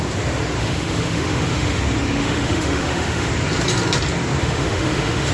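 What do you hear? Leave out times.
A steady low motor rumble throughout.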